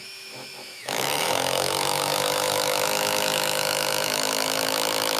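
Metabo HPT 36V MultiVolt Triple Hammer impact driver running: a quieter high whine for about a second, then it suddenly turns much louder and runs steadily, hammering as it drives under load.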